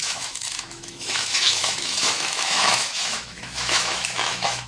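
Bubble wrap rustling and crinkling in irregular scrunches as it is pulled off a plastic-wrapped six-pack of drink cans.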